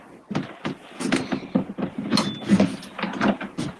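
A caravan's wooden bathroom door being opened by its lever handle: a run of light clicks and knocks from the latch and door, the sharpest about halfway through.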